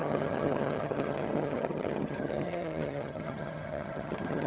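Motorcycle engine running under way, with wind buffeting the microphone; the engine note drops a little about halfway through as the throttle eases off.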